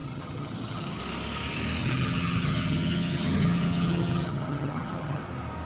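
A motor vehicle's engine running close by, with a hiss of road noise. It grows louder over a few seconds, then cuts off suddenly about four and a half seconds in.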